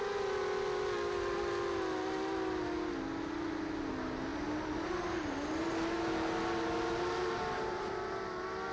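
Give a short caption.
Electric motors and propellers of an FPV multirotor drone built into a Millennium Falcon model, heard on board.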